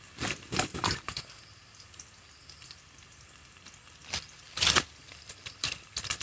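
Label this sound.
twigs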